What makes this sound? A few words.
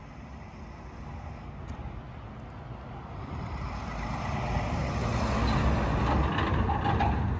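vehicle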